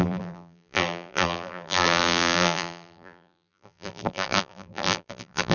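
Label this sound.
impact driver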